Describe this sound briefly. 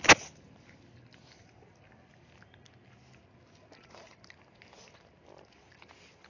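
Pug puppies crunching dry dog kibble off a concrete floor: faint, scattered crunches and clicks.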